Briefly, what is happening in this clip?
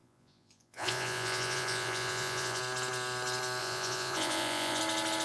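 A couple of soft clicks from a foundation pump bottle.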